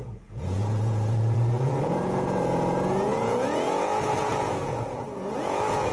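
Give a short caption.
Mercury 200 hp Pro XS V8 four-stroke outboard running out of the water on a garden-hose flush, revved up and down repeatedly.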